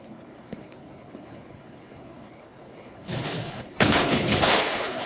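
Galvanized metal trash can rattling as it rocks, then crashing over onto pavement about three and a half seconds in, with a clatter of metal and the lid that dies away over the next two seconds. Before it, a quiet background with faint cricket chirps.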